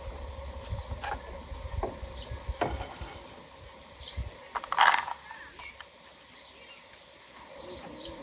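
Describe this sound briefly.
Hand-cranked rotary drum grater grinding shelled walnuts into crumb, in three long spells of rasping cranking.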